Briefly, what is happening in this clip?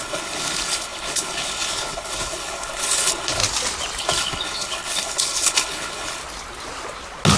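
A blade chopping into a tree branch.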